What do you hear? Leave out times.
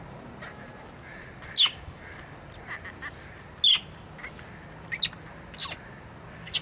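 Baby long-tailed macaque crying.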